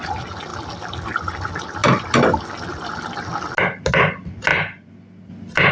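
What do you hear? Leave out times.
A pan of tomato stew with green beans and potato bubbling faintly as it simmers, with a few spoon scrapes against the pan.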